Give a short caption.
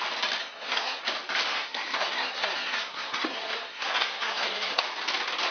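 VHS tapes, DVD cases and CD jewel cases falling in a domino chain: a rapid, continuous clatter of plastic cases knocking into each other and slapping onto a tile floor.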